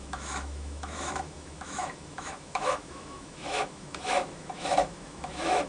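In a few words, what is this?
file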